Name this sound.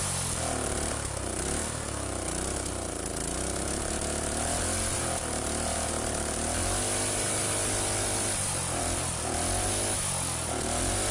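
small engine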